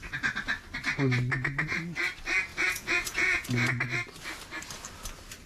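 Duck quacking: a fast run of loud, mallard-type quacks in the first two seconds, softer quacks after, and another loud quack about four seconds in.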